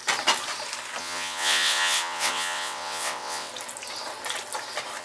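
Tomato and masala gravy simmering in a stainless steel kadai while a wooden spatula stirs it, scraping and knocking against the pan now and then.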